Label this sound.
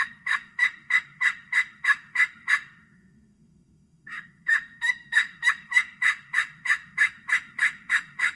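turkey call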